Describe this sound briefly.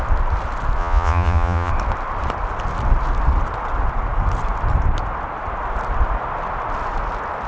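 Wind buffeting the microphone in gusts.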